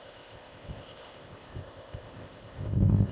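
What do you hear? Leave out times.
Motorcycle riding along, heard through an action camera's microphone: steady engine drone under heavy wind noise on the mic.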